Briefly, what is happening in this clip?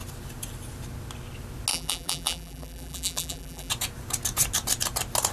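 A small metal tool scraping and breaking pressed eyeshadow out of a plastic compact, crumbling the powder.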